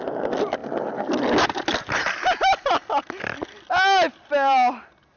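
Skateboard wheels rolling loudly over rough, cracked asphalt for about two seconds, followed by a few sharp knocks. Then a person gives two loud, drawn-out cries near the end.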